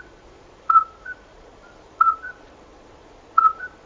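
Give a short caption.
Common midwife toads calling: short, pure piping notes.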